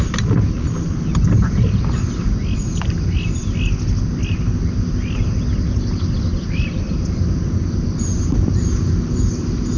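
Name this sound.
bird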